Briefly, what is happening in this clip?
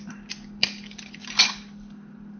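Scattered clicks and knocks of a metal drive bracket and a plastic external hard-drive enclosure being handled and fitted together on a wooden desk.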